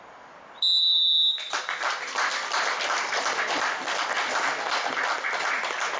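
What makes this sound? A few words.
whistle, applause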